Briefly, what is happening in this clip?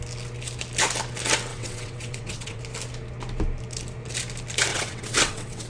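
Intermittent short rustles and crinkles of handling noise, a few louder than the rest, over a faint steady hum.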